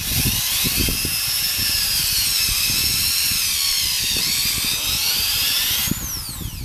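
Handheld electric drill boring into the rubber of a car tire for about six seconds, its motor whine wavering in pitch under load. It then winds down in a falling whine when the trigger is released.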